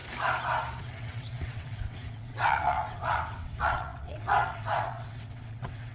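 A dog barking repeatedly: short barks about half a second in, a quick run of them through the middle, and one more near the end.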